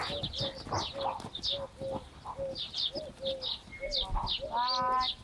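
Birds calling: a short low note repeats about three times a second amid high chirps. A longer pitched animal call comes about five seconds in.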